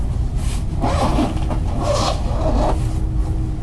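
About four short rasping strokes of handling noise as a card binder is opened and worked, one to three seconds in.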